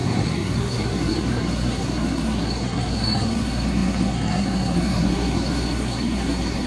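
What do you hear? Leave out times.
Sharp ES-FB7145W front-loading washing machine in its spin cycle: a steady drum-and-motor hum with a thin high whine above it, even throughout.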